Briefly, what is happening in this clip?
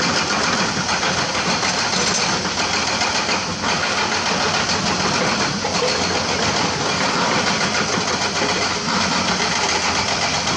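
Diesel engines of hydraulic excavators, a Komatsu PC200 among them, running under load.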